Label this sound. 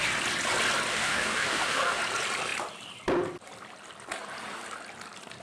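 wet cement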